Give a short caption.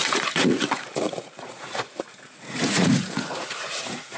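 Hand tools working a pine log, with three separate loud bursts of wood noise.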